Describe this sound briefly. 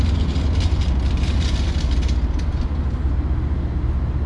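Steady low rumble of an idling diesel engine.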